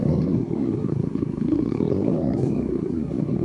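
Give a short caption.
The twin DLE-35RA single-cylinder two-stroke gasoline engines of a large radio-controlled F7F Tigercat model running at high power as it takes off.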